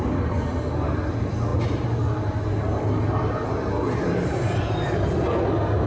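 Steady rolling rumble and clatter of a dark-ride vehicle system, like a train running on a track: the Doom Buggy ride cars moving along their track.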